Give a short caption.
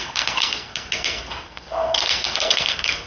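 Plastic 3x3 puzzle cube being turned by hand, its layers clicking and clacking in quick runs of turns with short pauses between.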